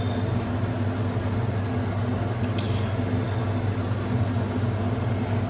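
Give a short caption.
Steady low droning hum, even in level throughout.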